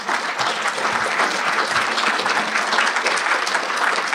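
Audience applauding at the end of a talk: a dense, steady patter of many hands clapping.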